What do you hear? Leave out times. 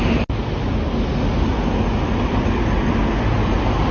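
Steady city road traffic noise from a busy street below: a continuous rumble of passing cars.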